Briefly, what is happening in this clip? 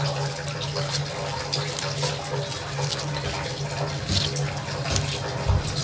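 Crackly rustling of chopped leafy greens being handled and lifted by hand on an aluminium tray, over a steady low hum.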